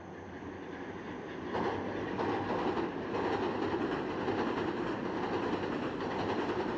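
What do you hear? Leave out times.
Electric train crossing a steel girder railway bridge. The rumble builds as it approaches.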